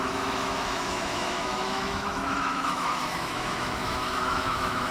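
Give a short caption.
Several Rotax 125 Mini Max two-stroke kart engines racing together, their overlapping pitches rising and falling as the karts accelerate and lift off.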